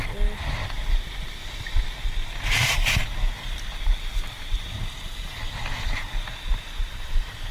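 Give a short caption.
Low, gusting rumble of wind buffeting and handling noise on a body-worn camera as the wearer moves about.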